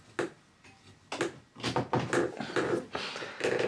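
Handling noise from a plastic mobile phone and its charger connector: a string of short, irregular clicks and knocks as the charger plug is fitted and the handset is handled.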